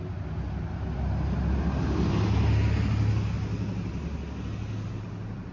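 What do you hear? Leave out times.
A motor vehicle passes close by on the street.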